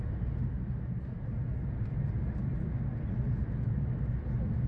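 Steady low rumble of a Renfe Alvia train running at speed, heard from inside the passenger cabin.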